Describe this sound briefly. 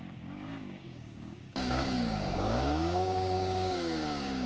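Yamaha R15's single-cylinder engine on the move, its pitch repeatedly climbing, holding and dropping as the rider accelerates and eases off.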